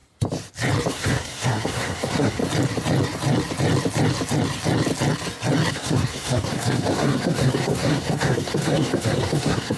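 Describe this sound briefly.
Sesame seeds being ground with a wooden pestle in a ridged suribachi mortar: a quick, rhythmic gritty scraping.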